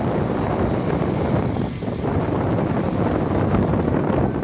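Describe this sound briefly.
Heavy wind rushing over a phone's microphone while riding a moving scooter.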